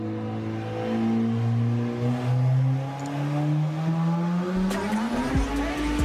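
Car engine accelerating under load on a chassis dyno, its pitch rising steadily for about five seconds and then holding high.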